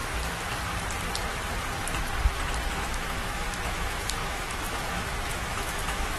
Poznan, Mateckiego Str, under balcony - fluctuating storm
recording under one of the balconies. rain scourging at different strength, various splashes, dripping, gushing. intense strom